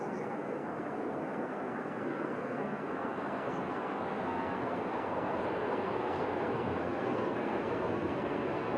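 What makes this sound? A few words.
train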